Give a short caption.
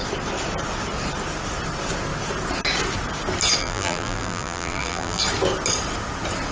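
Wire balloon whisk beating thick chocolate cake batter in a glass bowl, the wires giving scattered, irregular light clinks against the glass.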